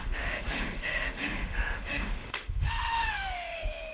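A football team shouting out the count of a stretch in unison, short group shouts about three a second. Near the end a long falling call.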